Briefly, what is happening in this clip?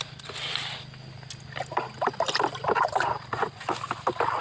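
Liquid pesticide and fungicide spray mix being stirred by hand in a plastic bucket.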